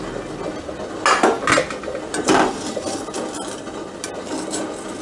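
Wire spider skimmer clinking and scraping against a metal kadhai and a steel plate as salt-roasted cashews are scooped out of hot salt. A few sharp clinks come between about one and three seconds in, with quieter scraping around them.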